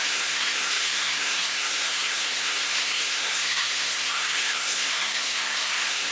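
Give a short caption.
Shower running: a steady, unchanging spray of water.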